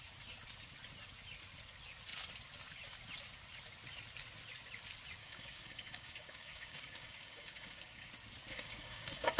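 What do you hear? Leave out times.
Chickens clucking now and then.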